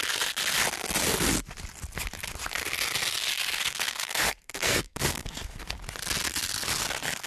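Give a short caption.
Red hook-and-loop (Velcro) strips being slowly pulled apart, a crunchy crackling rip close to the microphone.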